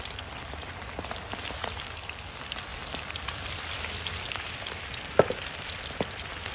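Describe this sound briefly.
Masala-marinated chicken drumsticks frying in hot oil: a steady crackling sizzle.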